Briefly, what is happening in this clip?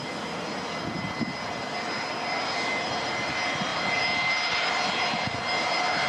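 Lockheed Super Constellation's four Wright R-3350 radial piston engines droning steadily as the airliner comes in on final approach with its landing gear down.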